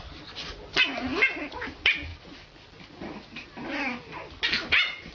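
French bulldog puppies whimpering and yipping in a string of short, high-pitched squeals, loudest about half a second in and again near the end.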